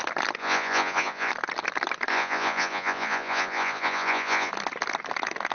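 Small crowd applauding: many hands clapping in a dense, steady run.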